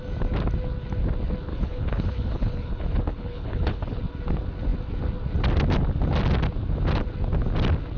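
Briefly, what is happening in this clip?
Heavy wind buffeting the microphone of a rear-facing Cycliq camera on a moving bicycle, a constant low rumble.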